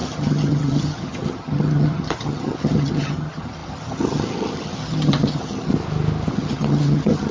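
Domestic cat purring as it is stroked, a low hum that swells in waves about once a second. Near the end comes a quick run of sharp clicks.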